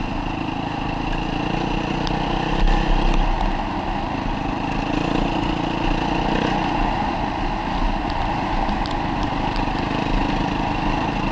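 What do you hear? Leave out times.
Dirt bike engine running under load on a rough dirt track.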